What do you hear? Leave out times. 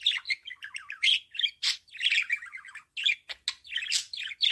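Budgerigar warbling: a near-continuous run of quick chirps and chattering notes mixed with sharp clicks, broken only by brief pauses.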